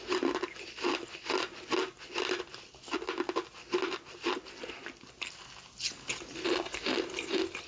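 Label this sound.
clay chewing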